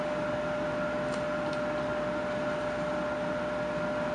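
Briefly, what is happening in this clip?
A carving knife paring chips from a wooden figure, heard as a few faint scattered clicks over a steady hum with a constant mid-pitched tone.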